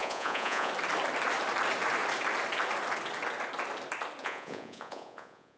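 Audience applauding, many hands clapping together; the clapping holds steady for about five seconds, then dies away.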